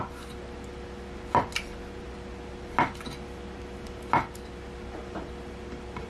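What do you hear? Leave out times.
Kitchen knife slicing through a block of konnyaku and knocking down onto a wooden cutting board.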